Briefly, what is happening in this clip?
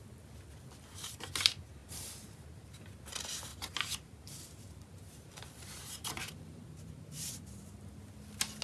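Sheets of paper being handled and laid down one after another on a flat surface: irregular short papery swishes and taps.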